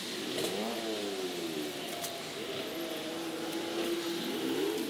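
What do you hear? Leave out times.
A small wood fire of newspaper and kindling sticks catching in a rocket stove's firebox.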